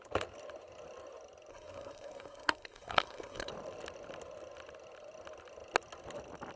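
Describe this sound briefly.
Mountain bike riding over a rough dirt singletrack.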